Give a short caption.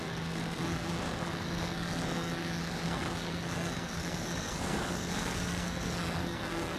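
Electric motor and propeller of a HobbyZone Super Cub S RC plane running in flight, heard up close from a camera mounted on the plane.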